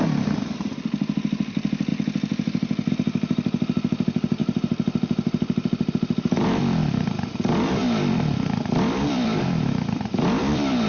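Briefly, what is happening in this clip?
Suzuki DR-Z400SM's single-cylinder four-stroke engine running through a Yoshimura slip-on muffler.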